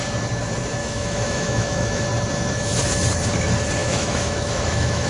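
Steady low background hum with a faint, constant high whine, and a brief hiss about two and a half seconds in.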